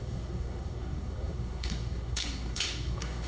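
RC helicopter torque tube assembly being pushed down inside the metal tail boom with a smaller boom, the tubes scraping and clicking against each other. Several short scrapes come in the second half, the loudest near the end.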